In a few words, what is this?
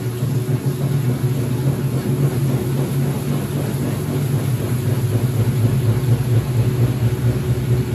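washing machine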